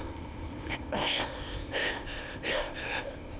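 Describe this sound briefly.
A man's sharp, forceful exhales and short grunts, about six of them at irregular intervals, as he strains through reps of cable biceps curls.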